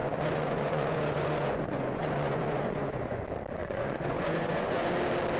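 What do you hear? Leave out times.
Racing saloon car's engine heard on board at race pace, its pitch climbing and dropping in steps as it changes gear and goes on and off the throttle through the corners. Loud wind and road rush runs under it.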